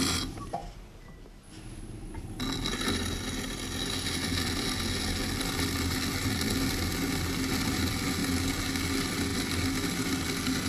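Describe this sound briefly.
Electric potter's wheel motor running steadily with a metal tool cutting into the clay of the spinning pot.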